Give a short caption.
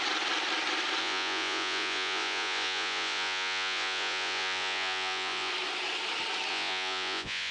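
HO scale model passenger train running on sectional track: a steady whir of the locomotive's motor and the rolling and clicking of wheels over the rails.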